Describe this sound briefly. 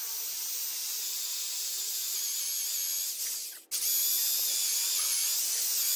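Corded electric drill boring through an old white mahogany fence post: a steady high whine whose pitch wavers as the bit loads up in the wood.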